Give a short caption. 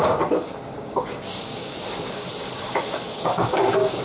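Minced beef frying in a pan.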